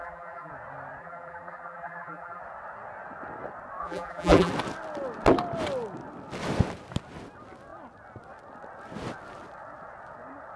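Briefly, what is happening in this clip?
A huge flock of geese calling overhead: a dense, steady din of honking, with single honks standing out now and then.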